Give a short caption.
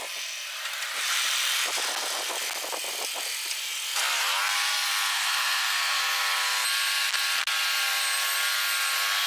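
Norwood LumberPro HD36 portable bandsaw mill running, its engine driving the band blade through an elm log. The engine note drops back several times and revs up again each time.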